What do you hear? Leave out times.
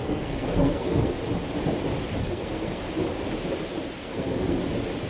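Heavy summer rain hissing steadily.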